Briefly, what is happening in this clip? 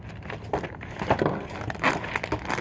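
A plastic bag crinkling and rustling as it is handled, in irregular crackles.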